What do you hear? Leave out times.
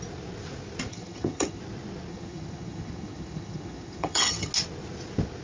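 A metal measuring spoon clinking against a stainless steel mixing bowl several times, with two short hissing pours of liquid seasoning into the spoon.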